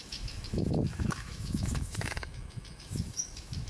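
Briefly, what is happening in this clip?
A bird calling at a dog in a rapid, steady series of short, high chirps, scolding it in alarm.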